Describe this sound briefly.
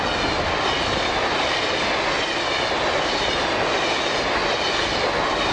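Amtrak AEM-7 electric locomotive and its stainless-steel passenger cars passing close by at speed: a steady, loud rush of wheels on rail and moving air.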